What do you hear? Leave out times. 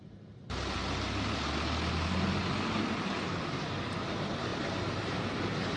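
Street sound at crowded bus stops: large diesel buses running.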